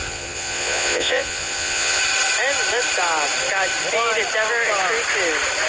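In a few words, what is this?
rocket launch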